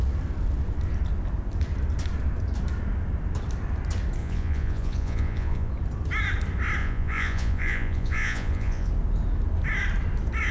We are eating on the furnaces of the abandoned coke plant. A crow is looking to our bread and is asking us, in aim to have some of it.